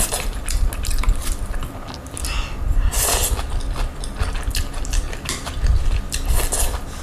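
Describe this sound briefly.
Close-miked chewing of soft noodles, with about six short, loud slurps spread through the stretch as more noodles are drawn into the mouth.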